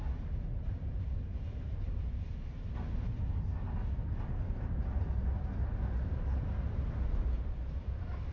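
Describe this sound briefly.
Storm wind buffeting the microphone at sea: a heavy low rumble that swells and eases with the gusts.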